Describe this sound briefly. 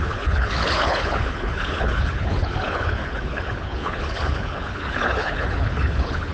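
Small bay waves lapping and washing over a coarse sand beach, one soft wash after another, with wind rumbling on the microphone.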